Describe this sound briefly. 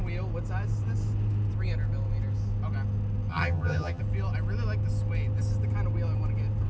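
Steady in-cabin drone of a 1995 Mazda Miata's turbocharged 1.8-litre four-cylinder while driving, holding a constant engine speed.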